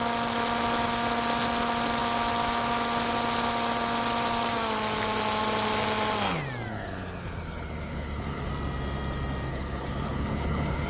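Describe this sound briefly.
Onboard sound of an FPV model aircraft's electric motor and propeller: a steady, pitched whine.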